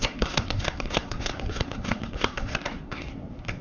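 Tarot deck being shuffled by hand: a dense run of quick card flicks that thins out to a few separate ticks near the end.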